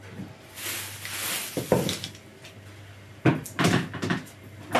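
A rustle about a second in, then several sharp knocks and clatters of a kitchen cupboard door being opened and shut, with one more knock near the end.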